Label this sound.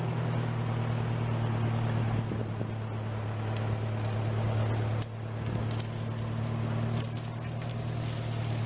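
tractor engine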